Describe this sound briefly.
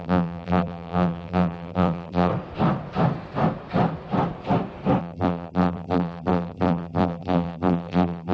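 Steam locomotive working hard with a freight train.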